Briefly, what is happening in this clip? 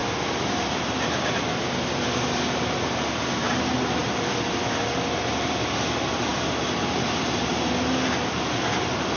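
Heavy diesel engine of a concrete pump truck running steadily during a raft foundation pour, a continuous loud machine noise with a faint hum that comes and goes.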